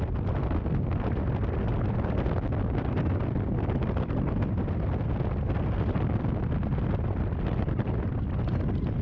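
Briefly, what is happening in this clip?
Freefall wind blasting over a helmet camera's microphone: a loud, steady rush and rumble.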